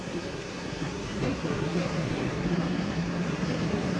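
Running noise of a moving road vehicle heard from inside the cabin: a steady engine hum over road and tyre noise. The hum drops away briefly at the start and comes back strongly a little under one and a half seconds in.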